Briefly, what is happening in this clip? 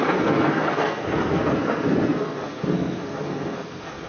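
Thunderstorm: steady rain with thunder.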